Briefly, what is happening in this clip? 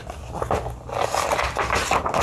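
Pages of a picture book being turned and handled.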